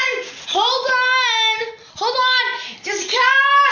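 A high-pitched voice singing wordless, drawn-out notes, four short phrases with brief pauses between them.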